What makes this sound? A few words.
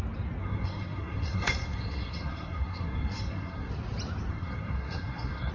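golf club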